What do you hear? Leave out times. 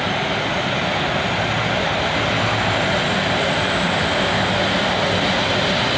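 Sikorsky S-76 helicopter's twin turbine engines starting up: a high whine that slowly rises in pitch over a steady rushing noise, growing louder as the rotor spins up.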